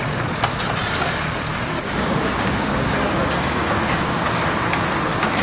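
Outdoor street-food stall ambience: a steady wash of traffic and crowd noise, with light metal clinks from wire grill baskets and a knife against them.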